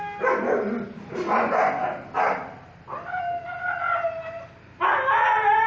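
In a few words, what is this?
dog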